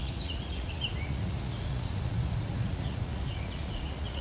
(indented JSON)
{
  "title": "Beselich, Niedertiefenbach - forest edge, leaves in wind",
  "date": "2014-04-21 18:35:00",
  "description": "windy edge of a young forest\n(Sony PCM D50, Primo EM172)",
  "latitude": "50.44",
  "longitude": "8.15",
  "altitude": "231",
  "timezone": "Europe/Berlin"
}